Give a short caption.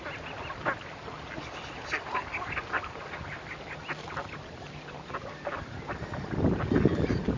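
Mallard ducks quacking among other waterbird calls, many short calls overlapping throughout.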